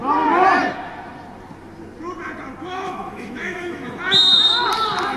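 Field sound of a football match: players shouting and calling to one another on the pitch, then a short, high referee's whistle blast about four and a half seconds in.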